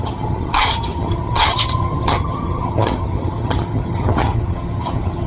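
A white fried cracker (kerupuk) is bitten and chewed with loud, crisp crunches. The sharpest bite comes about half a second in, then a quick cluster of crunches, then sparser crunching as it is chewed. A steady low hum runs underneath.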